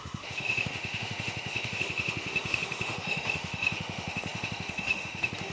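Small single-cylinder petrol engine of a new walk-behind power tiller running with an even pulse. About half a second in it gets louder and a steady high whine joins it. A short click comes near the end.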